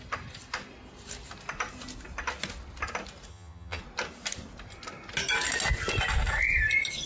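Irregular light clicks and clinks of small metal parts and hand tools being handled during assembly, with a denser burst of louder clatter and a brief squeak about five and a half seconds in.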